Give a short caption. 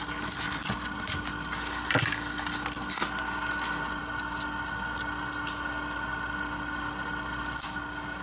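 Hard plastic toy playset parts and a paper sticker sheet being handled: scattered light clicks, taps and rustles, over a faint steady hum.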